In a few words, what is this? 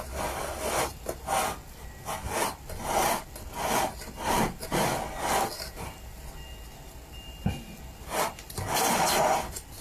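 spatula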